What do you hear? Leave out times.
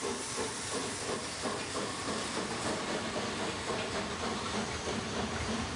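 Steam locomotive hissing steam at a standstill.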